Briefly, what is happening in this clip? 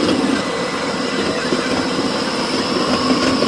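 Melbourne tram running along its track, heard from inside the passenger cabin: a steady rumble of wheels on rails with rattles and clicks from the car body and a few faint whines rising and falling in pitch.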